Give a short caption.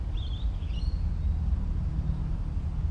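Outdoor backyard ambience.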